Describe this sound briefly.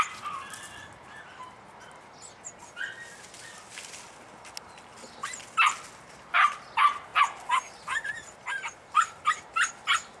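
Podenco puppy yipping in short, high barks.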